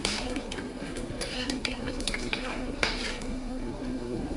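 Eating utensils clicking and scraping against a dish: a dozen or so short, sharp clicks at irregular intervals, over a steady low hum.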